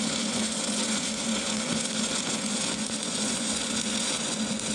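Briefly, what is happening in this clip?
Shielded metal arc (stick) welding with a 7018 electrode at 80 amps: the arc gives a steady crackle with a faint steady hum underneath.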